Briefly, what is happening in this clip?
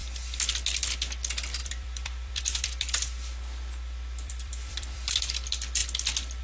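Typing on a computer keyboard in three short runs of keystrokes, over a steady low hum.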